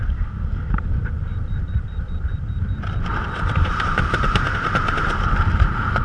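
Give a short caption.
Wind rushing loudly over the jumper's helmet-camera microphone during skydiving freefall.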